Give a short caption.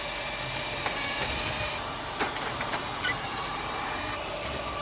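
Log truck's engine and the hydraulics of its truck-mounted log loader running steadily with a constant whine while the grapple handles black cherry logs.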